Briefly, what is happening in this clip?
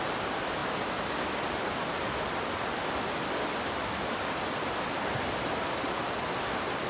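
A fast, shallow river rushing over rocks, a steady, unbroken rush of water.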